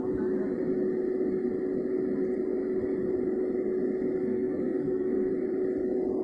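Kubota crawler combine harvester running steadily while its unloading auger empties paddy into a tractor trolley: a constant engine drone with a steady whine over it.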